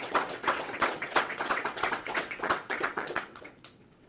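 Small audience applauding: a dense run of hand claps that dies away just before the end.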